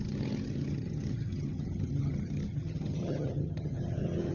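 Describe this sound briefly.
Trail motorcycle engine running and revving up and down over and over, the pitch rising and falling with the throttle.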